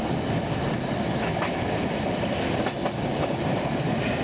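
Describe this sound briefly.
Passenger train carriages running at speed, heard from an open carriage window: a steady rumble of wheels on the rails with clickety-clack over the rail joints.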